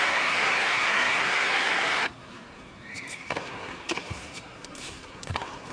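Crowd applauding in an indoor tennis arena, cut off suddenly about two seconds in. Then, in a much quieter hall, come a few sharp knocks of a tennis ball being bounced and served, the loudest near the end.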